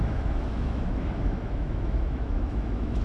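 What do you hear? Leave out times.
Steady low road rumble of a car driving slowly along a street.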